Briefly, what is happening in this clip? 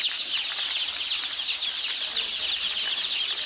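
A large crowd of young chicks peeping all at once, a dense, continuous chorus of high-pitched cheeps.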